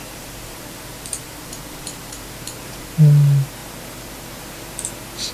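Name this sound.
mouse clicks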